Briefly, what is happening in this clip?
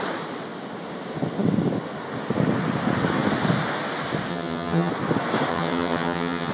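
Surf: waves breaking and washing up a sandy beach.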